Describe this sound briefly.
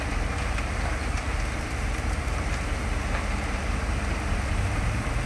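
Diesel engine of a Hyundai compact crawler excavator running under load as it digs gravel, together with the idling engine of a concrete mixer truck.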